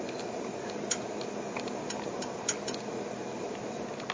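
Propane burner flame of a Dometic RV absorption fridge burning with a steady, soft rush, under a few sharp, irregular ticks.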